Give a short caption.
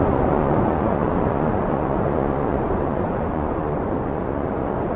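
Steady, low rumbling noise like a dark ambient drone.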